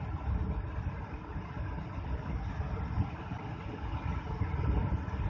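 Diesel rail vehicle running as it approaches slowly along the track, heard as a low, uneven rumble with a faint steady engine tone.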